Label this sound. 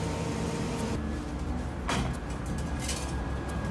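arc welder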